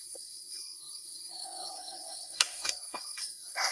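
Steady high-pitched chirring of crickets, with a few sharp clicks about two-thirds through and a rooster starting to crow near the end.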